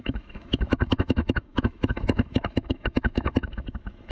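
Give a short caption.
Mountain bike clattering and rattling as it rides fast over a rough dirt trail, tyres on dirt under a dense run of knocks and rattles.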